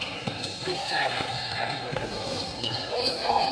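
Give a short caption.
Indistinct voices of players and onlookers calling out in a large, echoing gym, with a basketball bouncing on the hardwood court now and then.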